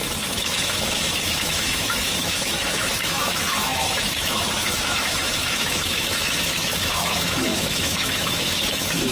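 Flour-dredged snapper fillets deep-frying in hot oil in a cast-iron skillet: a steady sizzle with fine crackling.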